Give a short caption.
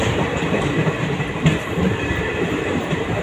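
Passenger train running, heard from inside a coach at an open window: a steady rumble of wheels on rails, with a few sharp clicks as the wheels pass over rail joints.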